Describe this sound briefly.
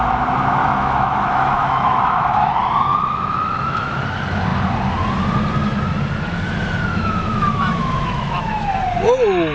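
Ambulance siren cycling through its tones.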